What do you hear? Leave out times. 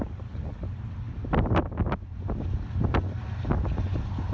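Freight train with diesel locomotives crossing a steel trestle: a loud, steady low rumble with dense irregular clatter, mixed with wind buffeting the microphone.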